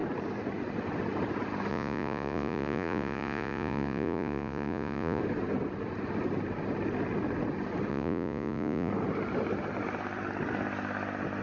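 Fishing boat's engine running steadily under way while towing a small skiff, mixed with the rush of water and wind as the boats move at speed.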